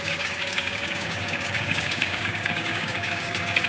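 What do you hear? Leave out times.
Bowl cutter running, its knives chopping beef and ice into Brühwurst sausage batter: a steady whirring, churning noise.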